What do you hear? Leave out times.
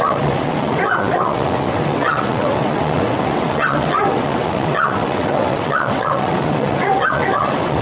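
Dogs in a shelter kennel block barking and yipping, short sharp barks coming in clusters throughout, over a steady low hum.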